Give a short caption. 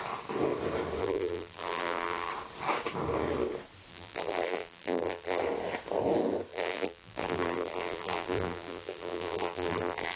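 Fingernails scratching, rubbing and tapping on the wipe-clean surface of a makeup bag: a continuous run of irregular short scratches and taps.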